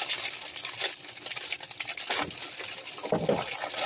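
Tissue paper wrapping crinkling and rustling as it is handled. A folding multi-tool makes sharp snips as it cuts the wrap open: one a little over two seconds in, and two more close together about a second later.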